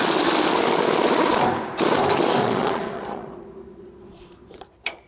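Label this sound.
impact wrench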